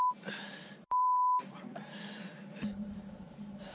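Two censor bleeps: a pure steady 1 kHz beep dubbed over the soundtrack, muting everything else while it plays. The first is already sounding and stops shortly after the start, and the second follows about a second in and lasts about half a second.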